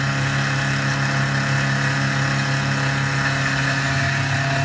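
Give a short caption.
Tormach CNC mill running.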